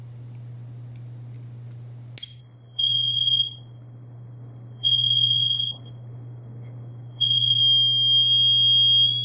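Piezo buzzer of a breadboard flame-sensor circuit sounding a high, steady tone three times (short, longer, then longest near the end) as a lighter flame is held near the sensor: the buzzer signals that the sensor has detected the flame. A click comes just before the first tone, and a low steady hum runs underneath.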